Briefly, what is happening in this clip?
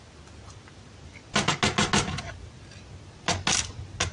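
Small metal clicks and light taps in three short clusters: tweezers and the steel cylinder housing of a Yale Superior lock clicking as its pins and springs are pulled out one by one while it is gutted.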